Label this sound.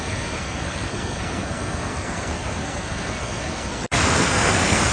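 waterfall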